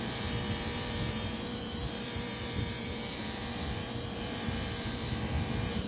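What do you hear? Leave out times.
Electric buffer running with a steady hum while a knife edge is pressed against its wheel loaded with black buffing compound, giving three stretches of louder hissing rubbing. The buffing strips off the burr raised by a 120-grit sanding belt.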